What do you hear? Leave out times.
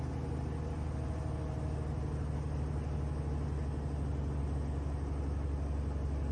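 A 1981 ex-China Motor Bus ML1's diesel engine and Voith DIWA 851 three-speed automatic gearbox running steadily while the bus cruises, heard from inside the passenger cabin. There is a strong low drone under a faint, slowly drifting whine, along with road noise.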